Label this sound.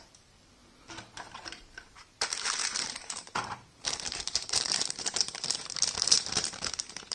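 plastic bag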